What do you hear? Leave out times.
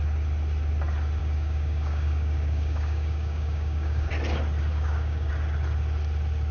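Concrete boom pump truck running steadily under load while pumping concrete.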